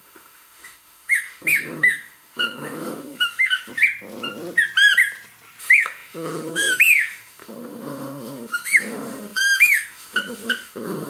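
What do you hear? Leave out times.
Jack Russell terrier puppy growling in short bursts while chewing a rubber squeaky toy, which gives many short high squeaks.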